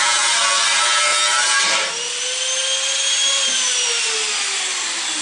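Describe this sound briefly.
Angle grinder cutting into the steel wall of a gas tank, a loud, steady motor whine under load with sparks flying.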